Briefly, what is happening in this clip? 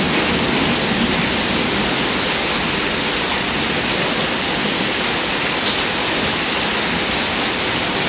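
Steady heavy rain falling during a thunderstorm.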